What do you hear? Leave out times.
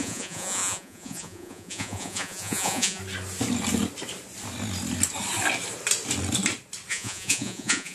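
English bulldog's breathing and eating noises at a stainless steel bowl of raw minced meat, coming in irregular bursts with short pauses between them.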